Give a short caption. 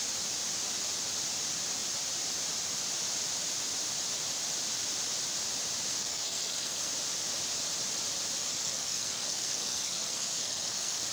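Steady rush of a muddy torrent of rain runoff pouring down a rocky landslide slope and over a washed-out road, an even, hissing roar of water.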